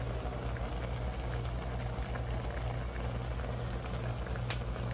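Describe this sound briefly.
Vinegar broth of milkfish paksiw bubbling in an aluminium wok over a gas flame, the broth being cooked down until it is nearly dry. A steady low hum runs underneath.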